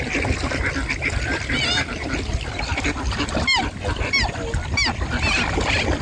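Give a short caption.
Geese honking, with ducks quacking, in scattered calls.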